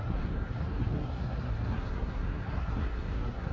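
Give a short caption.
Jeep Wrangler driving slowly along a street, heard from a camera on its front hood: a steady low engine and road rumble with a faint steady whine over it.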